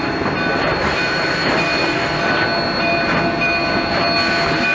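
Narrow-gauge train with a rotary snow plow, its tender and a steam locomotive rolling slowly past: a steady rumble of the cars on the rails, with thin, steady high-pitched wheel or brake squeals.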